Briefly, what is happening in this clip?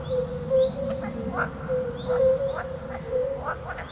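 Forest animal calls.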